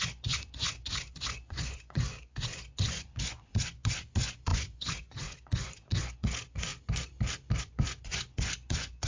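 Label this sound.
wire brush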